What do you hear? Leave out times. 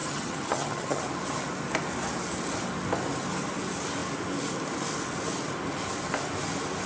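Ground urad dal paste sizzling steadily as it fries in oil in a nonstick pan, stirred and scraped with a spatula.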